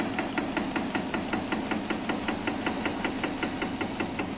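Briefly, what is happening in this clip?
Drinking straw extrusion line running, its cutter clacking in a rapid, even rhythm as it chops the extruded tube into straws, over a steady machine hiss.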